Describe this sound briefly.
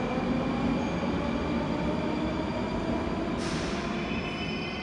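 Moscow metro train in the station: a steady rumble with the electric motor whine gliding down in pitch.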